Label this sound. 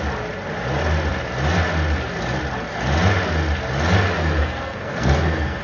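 car engine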